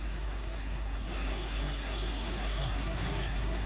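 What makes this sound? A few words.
diesel locomotive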